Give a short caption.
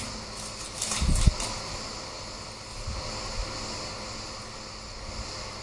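Light handling of a paper scrap and a strip of cotton lace on a cutting mat: a few faint clicks and rustles.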